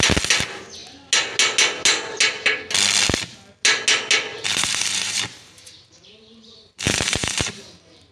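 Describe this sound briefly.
Electric arc welding tack welds on an iron gate frame.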